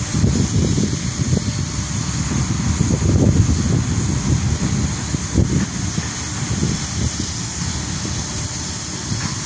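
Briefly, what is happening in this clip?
Wind buffeting the microphone in irregular low gusts, over a steady high hiss, as small waves wash onto a sandy shore.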